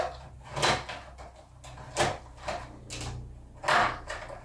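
Several short plastic clicks and knocks as a clear plastic packaging tray of small die-cast toy cars is handled, spaced irregularly, the loudest about four seconds in.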